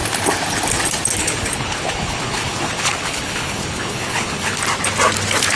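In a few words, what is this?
dog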